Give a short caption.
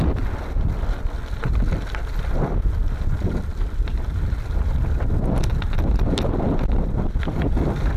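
Heavy wind buffeting on the microphone while riding over a loose gravel road, with scattered knocks and rattles from stones under the wheels.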